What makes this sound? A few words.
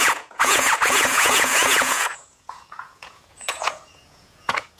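gel blaster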